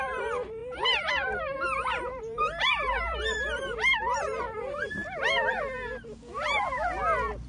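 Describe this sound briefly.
A litter of day-old puppies crying: many high, wavering squeals and whines, several at once and overlapping, without a break.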